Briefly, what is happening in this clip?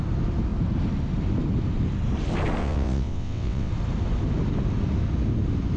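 Strong wind buffeting the microphone, a loud steady rumble.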